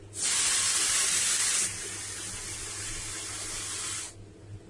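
A breath blown through a homemade mouth-blown spray tube made from an empty ballpoint pen, atomising watered-down paint as an airy hiss. The hiss starts about half a second in, is loud for about a second and a half, then goes on weaker until it stops about four seconds in.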